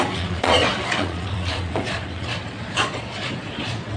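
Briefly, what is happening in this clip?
A steel spoon stirring and scraping small potatoes through thick masala in a non-stick kadai, with several sharp clinks of the spoon against the pan over a soft sizzle of the cooking.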